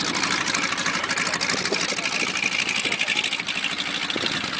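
Four radial engines of a Boeing B-17 Flying Fortress running at a distance, a steady drone with a fast pulsing in it.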